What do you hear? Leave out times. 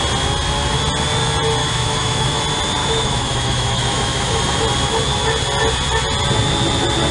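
Syma X8C quadcopter's motors and propellers running in flight, a steady high-pitched whine.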